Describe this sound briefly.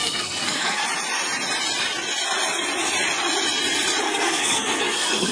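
Pressure-washer jet spraying water against the back of a truck trailer, a steady hiss.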